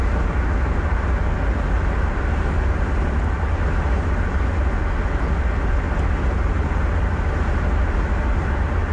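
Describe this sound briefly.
Volvo 940 Turbo's turbocharged four-cylinder cruising at highway speed, heard from inside the cabin as a loud, steady low rumble of engine, tyres and wind.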